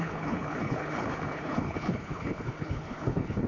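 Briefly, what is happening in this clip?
Yamaha 90 outboard motor running at speed, driving a flat-bottom aluminum boat, with the rush of its wake.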